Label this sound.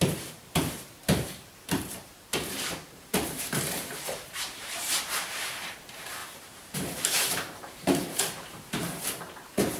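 pasting brush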